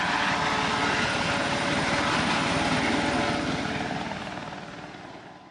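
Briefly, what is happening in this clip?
Helicopter flying over, its rotor chopping rapidly.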